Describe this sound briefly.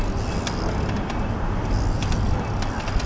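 Fishing reel being cranked to bring in a hooked fish, a quick run of fine mechanical clicks over a low rumble of wind and handling.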